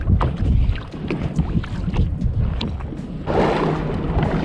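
Shallow seawater sloshing and splashing around a kayak being brought ashore through the shallows, with scattered light knocks. About three and a half seconds in, a louder steady rush of water and wind noise sets in.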